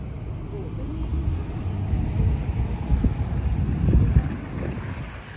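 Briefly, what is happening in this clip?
Snowy city street ambience: traffic noise and low wind buffeting on the microphone.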